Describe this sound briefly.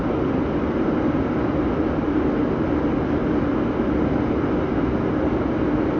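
Boat motor running with a steady, even drone, with no separate knocks or splashes standing out.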